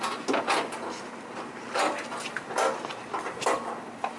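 Clunks and knocks of a removed car door and body panels being handled, a handful of sharp hits, the loudest about two and three seconds in.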